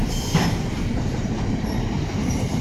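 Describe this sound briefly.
Intermodal freight train's container wagons running past close by, a steady rolling noise with occasional clanks.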